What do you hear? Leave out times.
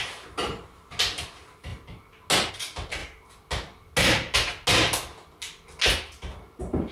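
Large kitchen knife chopping dark chocolate on a cutting board.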